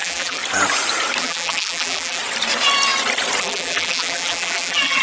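Creek water trickling and running steadily, with a few sharp clicks like footsteps on dry leaves and twigs in the first half. Two short pitched calls come about three and five seconds in.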